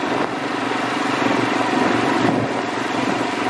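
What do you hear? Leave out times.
ATV (quad bike) engine running steadily under way, with a broad rushing noise over it.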